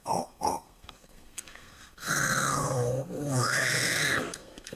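Animal grunts: two short snorts, then two long, low grunts of about a second each, starting about two seconds in.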